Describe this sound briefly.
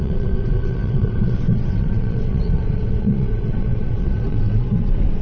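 Cabin of a JR West 223 series 2000 electric commuter train running along the line.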